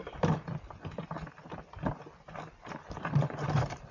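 Irregular plastic clicks and knocks as a toilet seat with corner brackets is set and pressed onto a plastic five-gallon bucket in a test fit, with one louder knock a little past halfway.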